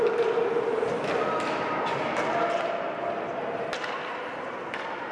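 Youth ice hockey game in an indoor rink: sharp clacks of sticks and puck, about half a dozen, over a steady din of skates on the ice and voices in the rink.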